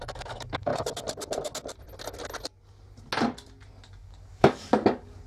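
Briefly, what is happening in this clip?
Ratchet wrench with a 10 mm socket clicking rapidly as it unscrews the bolts that hold the stator of a direct-drive washing-machine motor.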